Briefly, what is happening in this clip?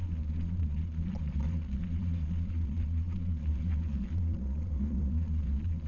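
Steady low rumble of a small, slow vehicle travelling along a gravel path, with its drive and tyres running continuously.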